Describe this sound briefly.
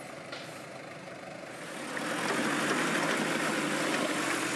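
A 4x4 off-road vehicle's engine working under load.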